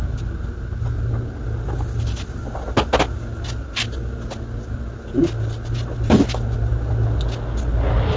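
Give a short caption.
PVC pipes and fittings clicking and knocking against each other as pipe legs are fitted into a PVC frame.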